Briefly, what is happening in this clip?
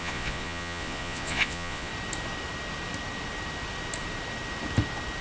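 A few scattered computer mouse clicks over steady hiss with a thin, constant high whine.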